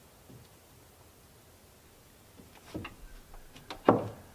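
Irregular wooden knocks and taps as trim boards are handled and fitted around a window frame, with a few clicks about three seconds in and one louder knock about four seconds in.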